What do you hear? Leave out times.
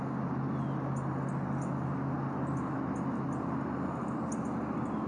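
Outdoor ambience picked up by an eagle nest camera's microphone.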